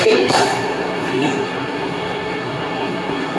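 A girl coughing: a quick run of about three coughs, a third of half a second in and over within a second.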